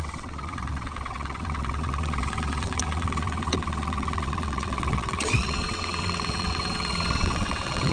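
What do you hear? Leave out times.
Evinrude E-TEC 130 two-stroke outboard idling.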